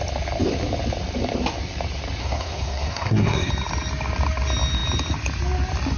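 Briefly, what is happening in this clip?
Hot water pouring in a thin stream from a large soot-blackened metal kettle into a small metal teapot, bubbling as it fills.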